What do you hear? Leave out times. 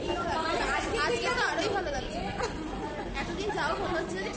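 Chatter of several women's voices talking over one another.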